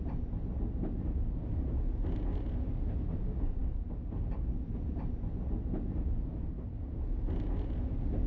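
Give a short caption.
Alishan Forest Railway narrow-gauge train running.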